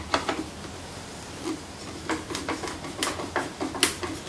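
Small irregular clicks and ticks, a few at first and then about four a second from about two seconds in, as a little screw on the underside of the plywood jig is tightened to lock it to the drill press table.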